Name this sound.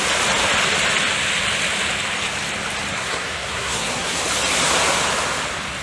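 ocean waves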